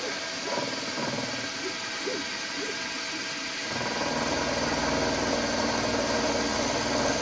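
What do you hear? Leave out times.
Milling machine running.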